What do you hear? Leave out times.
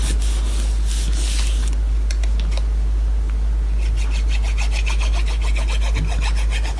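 Hands rubbing and smoothing cardstock paper pieces, pressing a glued panel flat. There are two stretches of faint, dry, scratchy rubbing.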